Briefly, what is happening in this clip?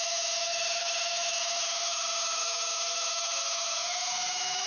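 Blade 130X electric RC helicopter in flight, its motors and rotors giving a steady high whine over a rushing hiss.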